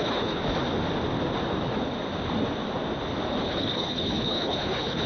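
Choppy sea washing against the rocks, with wind on the microphone: a steady rushing noise, with a thin high whine running through it.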